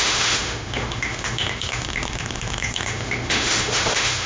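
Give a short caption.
Fast hand sounds close to the microphone: fingers fluttering and rubbing, with quick light clicks and snaps and short swishing rushes of skin and air.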